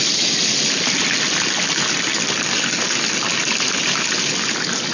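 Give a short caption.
Steady trickling of water, with scattered faint clicks and crunches as a Galapagos giant tortoise bites and chews leaves.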